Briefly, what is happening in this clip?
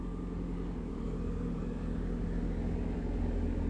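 JCB backhoe loader's diesel engine working under load as its bucket pushes a truck trailer into line.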